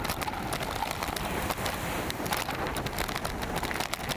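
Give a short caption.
Mountain bike ridden fast over a dirt and grass track, heard from a bike-mounted camera: steady wind rush over the microphone and tyre rumble, broken by frequent knocks and rattles as the bike goes over bumps.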